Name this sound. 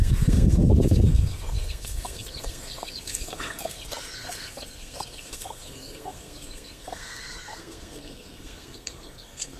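chicken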